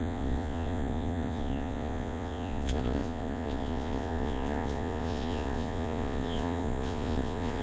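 Electric bike motor humming steadily at one pitch over wind and tyre rumble while riding. Short, faint high chirps falling in pitch repeat about once a second, and there is a single click about two and a half seconds in.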